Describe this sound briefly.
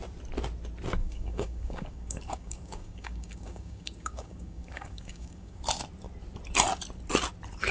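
Close-miked crunching and chewing of whole pickled gherkins: irregular crisp crunches from bites and chews into the firm, brined flesh, over a steady low hum.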